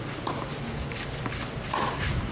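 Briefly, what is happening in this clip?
Tennis balls being struck by rackets and bouncing on a hard court in a fed hitting drill.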